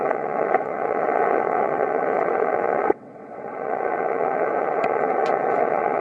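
Static hiss from a Codan 9323 HF single-sideband transceiver's speaker, with no voice being received on the frequency. About halfway through a sharp click cuts the hiss right down, and it then swells back up over about a second.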